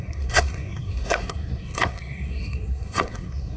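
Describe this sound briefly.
Knife chopping on a cutting board.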